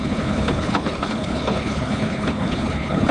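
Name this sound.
vehicle interior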